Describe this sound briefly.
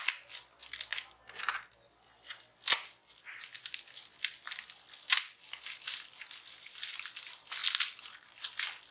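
Plastic bubble wrap crinkling and rustling in irregular bursts as it is handled and cut open by hand.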